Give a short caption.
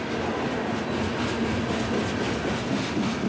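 Loaded covered hopper cars of a freight grain train rolling past, their steel wheels clattering over the rail joints in a steady, continuous rumble.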